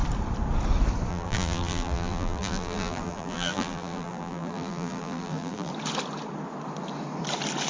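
Wind rumbling on the microphone at first, then a hooked pike thrashing and splashing at the surface near the end, with a few light clicks in between.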